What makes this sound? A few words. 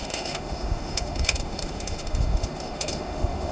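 metal tools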